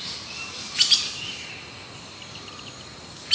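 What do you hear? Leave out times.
Forest birdsong.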